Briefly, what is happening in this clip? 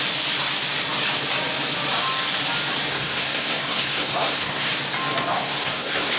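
Food sizzling on a teppanyaki iron griddle.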